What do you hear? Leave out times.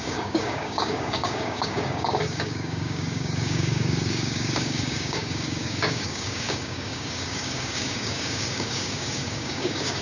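Rice vermicelli being stir-fried in a wok over a gas flame: a metal ladle clinks and scrapes against the wok in scattered strikes over a steady sizzling hiss.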